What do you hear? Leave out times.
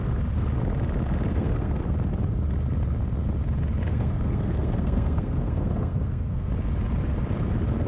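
Turbine-powered single-seat experimental helicopter in steady forward flight, heard from inside the cockpit: a loud, even rotor-and-engine din that is heaviest in the low range, with a few thin steady tones above it.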